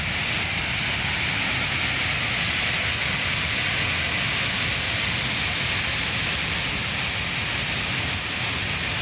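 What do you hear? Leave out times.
Muddy river in flash flood rushing past in full spate: a loud, steady rush of churning water, a deep rumble under a constant hiss.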